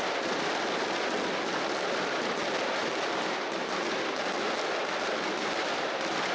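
Firecracker battery (batteria pirotecnica) going off at ground level: hundreds of rapid reports merging into one steady, unbroken crackle.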